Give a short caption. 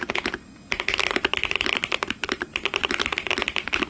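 Fast, continuous typing on a Keychron Q1 mechanical keyboard with lubed Gateron Phantom Red linear switches on a polycarbonate plate, tape-modded and PE-foamed: a dense run of key strikes that stops briefly a few times.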